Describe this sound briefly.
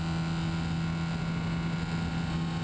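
Radio-controlled model airplane's motor and propeller running at a steady speed, heard from an onboard camera, with wind rush on the microphone.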